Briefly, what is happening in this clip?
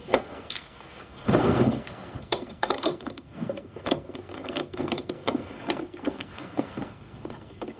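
Hard plastic housing of a battery chainsaw being handled and turned on a wooden workbench: irregular knocks, clicks and rubbing as screws are turned in by hand.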